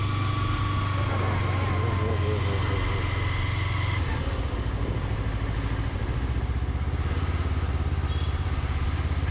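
Sport motorcycle engine running steadily as the bike cruises along a wet road, under a constant rush of noise. The engine note drops slightly about halfway through.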